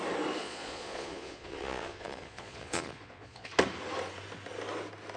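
Absorber pipe being worked round an aluminium frame and clipped into it: uneven rubbing and scraping with two sharp clicks, about two and a half and three and a half seconds in.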